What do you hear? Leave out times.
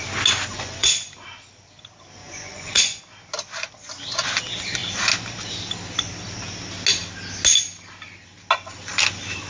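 Steel hammer striking a power tiller gearbox gear and shaft, about fifteen sharp metal-on-metal blows at irregular intervals, knocking the gear loose from its shaft during the gearbox strip-down.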